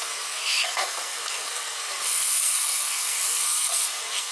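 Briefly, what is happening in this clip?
Shop vac running steadily with a rushing hiss and a thin motor whine while vacuuming a car's engine bay.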